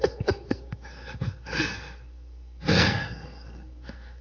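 A person sighs, a heavy exhale about three seconds in, after a few short, sharp sounds in the first second.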